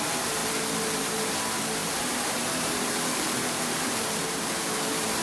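Artificial waterfall pouring steadily into its rock basin: a constant, even rush of falling water.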